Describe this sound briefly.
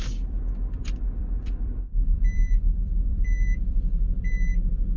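Low rumble of a camper van on the move, in several cut segments.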